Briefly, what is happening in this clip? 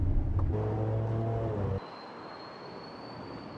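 Outdoor city ambience with steady road traffic noise.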